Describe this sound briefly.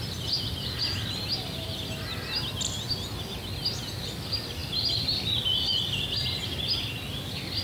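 Natural outdoor ambience: a dense chorus of small birds chirping and calling in rapid, high notes, over a faint background hiss.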